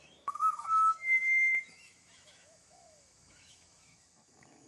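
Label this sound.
butcherbird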